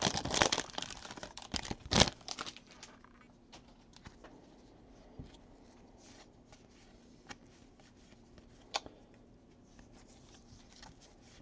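Foil trading-card pack wrapper crinkling and being torn open, ending in a sharp rip about one and a half seconds in. After that, faint scattered clicks and rustles of the cards being leafed through by hand.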